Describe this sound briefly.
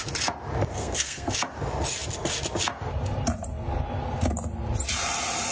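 A kitchen knife slicing through lotus root and knocking on a wooden cutting board.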